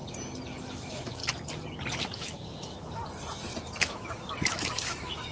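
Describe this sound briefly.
Oars working a small rowboat through river water.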